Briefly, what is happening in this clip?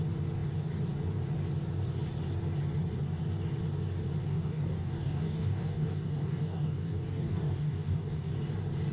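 Air Tractor 402B's Pratt & Whitney PT6A turboprop engine and propeller running steadily at low power, heard from inside the cockpit, a constant hum with a steady tone.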